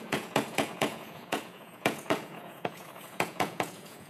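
Chalk tapping on a chalkboard as characters are written: about a dozen short, sharp clicks at an uneven pace, one for each stroke.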